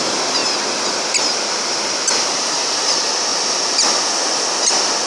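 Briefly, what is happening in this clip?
Surf washing on the beach, with wind on the microphone. Short high squeaks come at irregular intervals, about one per step, from a toddler's squeaker sandals as he walks on the sand.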